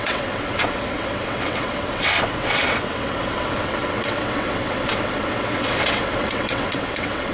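Scattered light clicks and taps over a steady background hum, the clicks coming closer together near the end.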